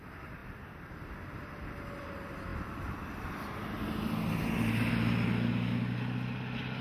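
A vehicle drives past close by, its engine hum and tyre noise swelling to a peak about four and a half seconds in and then easing off. It is a storm-chase vehicle with a weather-instrument mast on its roof.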